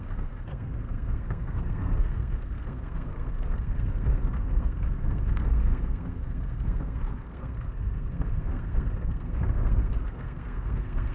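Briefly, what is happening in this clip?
Rain on a car's roof and windscreen, heard inside the cabin of the moving car, over a low rumble of the car and its tyres on a wet, flooded road that swells several times.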